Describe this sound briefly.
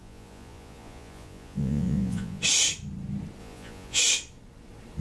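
A golden retriever growling low in short spells, each answered by a short, sharp "tsst" hiss from the trainer, a sound correction meant to stop the growling. The hisses are the loudest sounds.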